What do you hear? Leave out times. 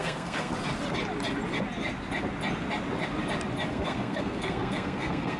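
Steam-hauled passenger train running, heard from a carriage window.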